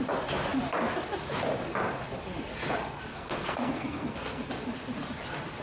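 A few sharp knocks and clatters of storage containers being taken out of a bag and set on a table, with low murmuring voices underneath.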